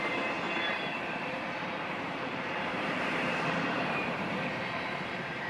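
Double-stack intermodal well cars of a BNSF freight train rolling past: a steady noise of steel wheels on rail, with a few faint high-pitched tones over it.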